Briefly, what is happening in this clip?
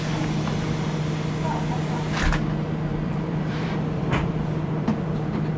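Inside a city bus on the move: steady engine and road noise with a low hum and scattered small rattles.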